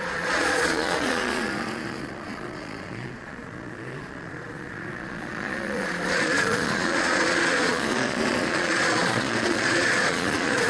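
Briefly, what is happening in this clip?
A field of IMCA Late Model dirt-track race cars at racing speed, their V8 engines revving up and down in overlapping rising and falling tones.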